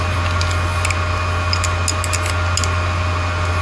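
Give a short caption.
A few faint, scattered light clicks and ticks of a valve and a small metal valve-seat-cutter setting jig being handled and fitted together in the fingers, over a steady low hum.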